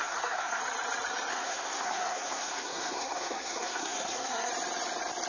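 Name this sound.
RC truck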